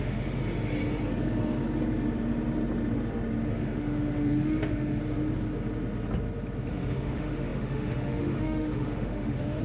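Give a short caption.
Bobcat E35 compact excavator's diesel engine running steadily as it moves dirt, with a tone that swells and fades in stretches as the hydraulics are worked, and a few knocks.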